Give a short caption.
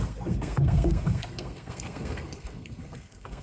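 A canoe being paddled: water swishing off the paddle in a few surging strokes, with wind rumbling on the microphone.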